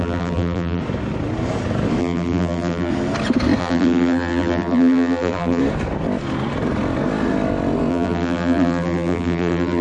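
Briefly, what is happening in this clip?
Dirt bike engine revving up and down as the throttle is worked over trail terrain, its pitch rising and falling repeatedly.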